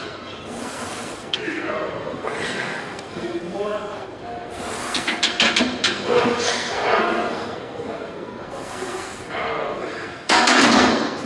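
Indistinct voices in a large, echoing gym, with a few sharp clicks midway and one loud thud near the end.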